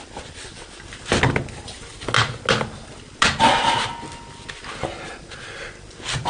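Grey plastic drain pipe being pushed and worked by hand into its greased socket fitting: several sharp plastic knocks and clicks, the loudest about three and a half seconds in, then a short squeak and a few softer knocks near the end.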